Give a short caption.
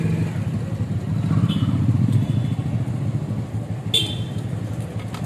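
A small engine idling steadily, with a low throbbing hum. A few light clinks of glassware.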